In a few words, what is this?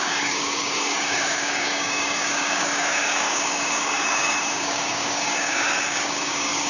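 hair dryer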